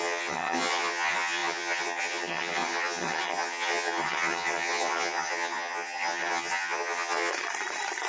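Floodwater moving and splashing, a steady watery noise.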